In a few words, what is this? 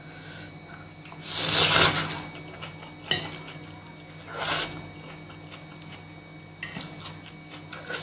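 noodle slurping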